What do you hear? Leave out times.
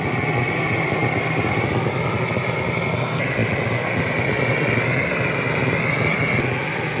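Pressurised liquid-fuel blowtorch (hand-pumped blowlamp) burning with a loud, steady roar as its flame singes the hair off a buffalo head.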